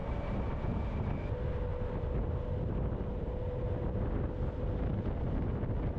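Wind rushing over the microphone on a moving Zero SR/S electric motorcycle, with a faint steady whine from the electric drivetrain. The whine steps down slightly in pitch about a second in.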